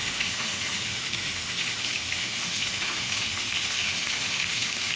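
Whole quails frying in shallow hot oil: a steady sizzle with many fine crackling pops.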